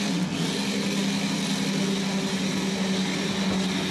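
Remote-control toy stunt car's small electric motors running with a steady whir.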